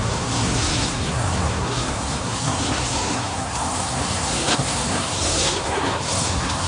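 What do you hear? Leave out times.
Water spraying from a hose onto a car as it is rinsed, a steady wash of noise.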